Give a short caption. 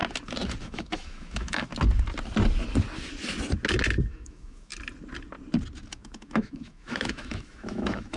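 Hands working a leather shift boot and its plastic frame into a car's centre console: irregular rubbing and crinkling of leather with scattered clicks and knocks of plastic trim.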